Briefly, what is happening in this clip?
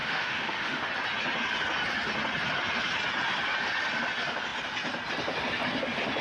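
Indian Railways passenger coaches running past at speed: a steady rushing roar of wheels on rail with the clickety-clack of the wheels over the rail joints.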